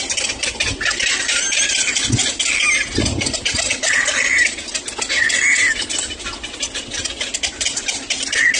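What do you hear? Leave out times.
Cormorant chick begging at the nest: long trains of rapid dry clicking, with short calls mixed in between them.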